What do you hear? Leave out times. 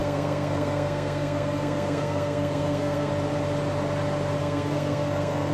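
Charnwood W821 midi lathe's variable-speed DC motor running, a steady hum with a whine.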